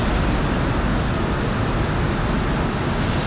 Pempelfort, Düsseldorf, Deutschland - Düsseldorf, Münstertherme, swim hall
Inside the swim hall. The sound of workers cleaning the place.
This recording is part of the intermedia sound art exhibition project - sonic states
soundmap nrw - topographic field recordings, social ambiences and art places